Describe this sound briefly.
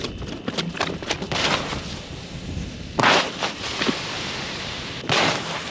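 Clear lake ice cracking: a scatter of small ticks.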